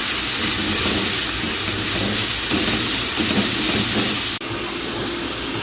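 Grated carrot, onion and garlic sizzling in hot oil in a nonstick frying pan as they are stirred with a wooden spoon. The steady sizzle drops suddenly to a quieter level about four and a half seconds in.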